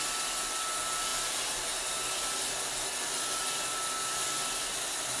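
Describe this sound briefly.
iRobot Roomba robot vacuum running: a steady whir of its motor and brushes with a faint high whine.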